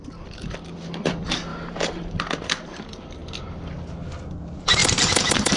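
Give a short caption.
Airsoft guns firing in short bursts of sharp, rapid clicking shots.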